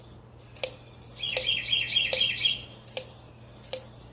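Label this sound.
oil can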